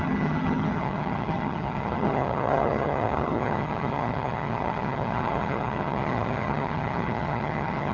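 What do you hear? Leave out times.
A train running along the track, heard from the front of the train.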